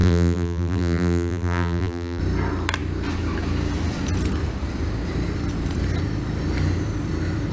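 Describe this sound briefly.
Supercharged Ford Mustang's engine idling with a steady low rumble that sounds god-awful.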